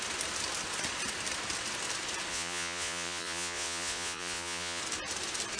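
N-scale model train (TOMIX C55 steam locomotive hauling passenger coaches) rolling on the track: a steady, fine rattling hiss of many small wheels on the rails.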